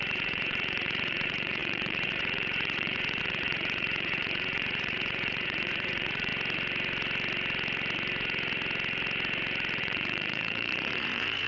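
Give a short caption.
OS 70 Surpass four-stroke glow engine on a model plane running steadily on the ground.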